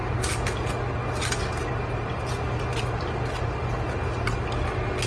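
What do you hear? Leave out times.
Oracle cards being handled and laid down on a wooden table: faint clicks and light slides.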